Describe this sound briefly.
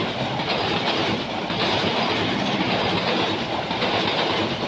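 Diesel-hauled passenger train passing close by.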